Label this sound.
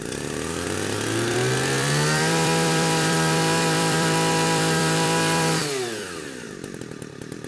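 brush cutter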